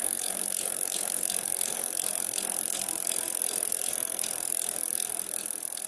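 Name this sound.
ratchet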